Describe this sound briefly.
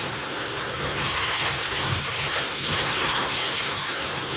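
Kitchen tap running steadily into a plastic basin in a stainless-steel sink, water splashing as chicken wings are rinsed by hand.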